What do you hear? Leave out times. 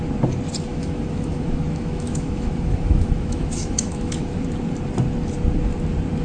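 Cooked crab shell cracking and clicking in the fingers as the legs and claws are broken apart and picked at, in scattered small snaps, over a steady background hum.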